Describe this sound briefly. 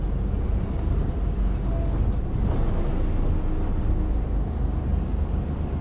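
Chao Phraya Express Boat's diesel engine running with a steady low rumble, with water and wind noise from the open boat.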